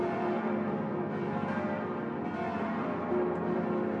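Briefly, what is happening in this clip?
The swinging bronze bells of Notre-Dame de Paris ringing together in full peal (the Grand Solemnel, bells in plenum), heard from inside the belfry. Many strikes overlap in a steady, continuous ringing of several pitches.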